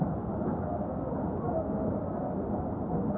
Horní Jiřetín, Czech Republic - Distant mine, pervasive sounds, astonishing view
This is one of the most spectacular views in existence. You stand in amongst trees and autumn colours; there are churring tits and woodpeckers. Immediately below is the historic, but run down, Castle Jeziri looking beautiful with yellow stone and dark red tiles, which in turn overlooks the broad North Bohemian plane stretching to green volcanic peaks in the far distance. The plane itself is surreal. The view is dominated by a vast open cast mine where deep pits expose brown coal seams and huge machines squeal and groan as they tear into the earth. Conveyor belt systems roar constantly carrying coal, soil and rocks kilometers across the mines to distant destinations. Elsewhere power stations with smoking, red-banded chimneys dot the landscape and the Unipetrol chemical works at Litvinov with many miles of pipes, cooling towers, storage tanks and flares gleams. The sound is constant, night and day, decade after decade.
20 October 2016